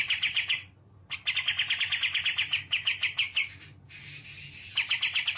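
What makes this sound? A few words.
bulbul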